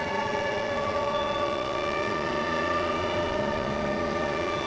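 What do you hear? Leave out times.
Hummingbird helicopter with a V8 engine, heard from the cockpit in flight: a steady whine of engine and drivetrain, several held tones over a noisy hum, its pitch drifting only slightly.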